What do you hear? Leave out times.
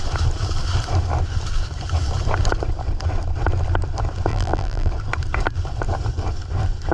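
Skis running down a steep snow slope: a constant rumble of wind on the action camera's microphone, with frequent sharp scrapes and clicks of the ski edges on hard snow.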